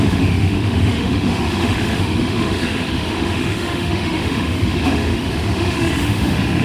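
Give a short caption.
Intermodal freight train's cars rolling steadily past over a grade crossing: a continuous rumble of steel wheels on rail, with a faint, wavering high squeal of wheels.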